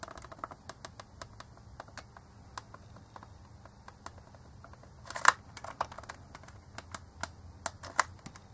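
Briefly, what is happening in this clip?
Scattered light clicks and taps of hands working a hot glue gun around a compression-driver speaker unit.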